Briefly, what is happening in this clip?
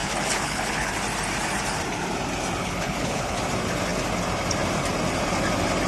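Mahindra Balkar tractor-mounted combine harvester cutting rice.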